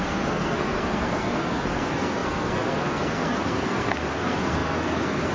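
A fast mountain river rushing steadily over rocks. A single brief click sounds about three and a half seconds in.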